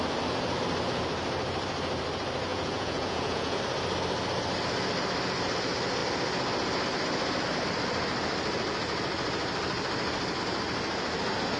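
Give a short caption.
A SINSIM 24-head, 9-needle embroidery machine stitching at 900 stitches a minute: a steady, dense, rapid mechanical clatter of many needle heads running together, with a constant hum underneath.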